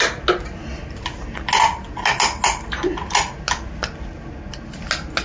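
A dozen or so faint, sharp clicks and taps at irregular intervals, small handling noises.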